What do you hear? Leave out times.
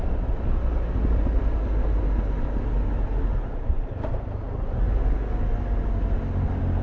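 Triumph Tiger Explorer 1200's three-cylinder engine heard from the saddle while riding, over a steady low rumble.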